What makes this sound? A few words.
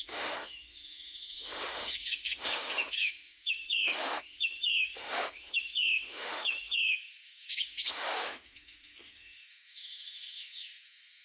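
shovel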